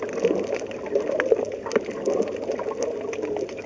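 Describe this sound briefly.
Underwater sound over a coral reef: a steady wash of water noise, peppered with a dense crackle of short clicks.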